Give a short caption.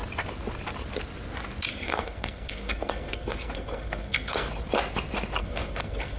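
A person chewing a mouthful and biting into a raw spring onion: irregular wet mouth sounds and crisp crunches, a few louder bites standing out.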